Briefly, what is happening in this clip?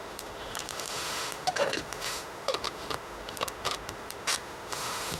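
Small wood fire in a Bushbox LF twig stove crackling with irregular sharp pops, over a faint steady hiss.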